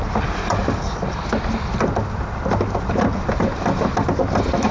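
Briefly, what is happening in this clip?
Screwdriver undoing the bottom screw of a boiler diverter valve.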